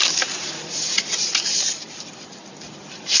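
Trading cards being handled and flipped through: a few faint, separate card flicks and rustles, the loudest shortly before the end.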